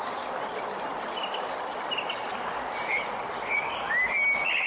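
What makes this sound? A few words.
bird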